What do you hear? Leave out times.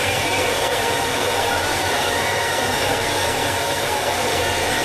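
Creality CR-10 3D printer printing: stepper motors whine in short tones that keep shifting pitch as the head moves, over the steady whir of the hotend's cooling fans.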